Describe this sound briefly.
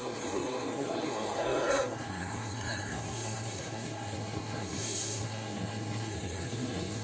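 Diesel freight locomotive horn sounding several long chord blasts with short breaks.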